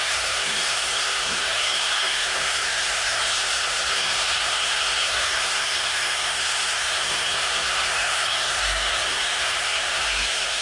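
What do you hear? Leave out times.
Electric pet-grooming clippers running with a steady whir.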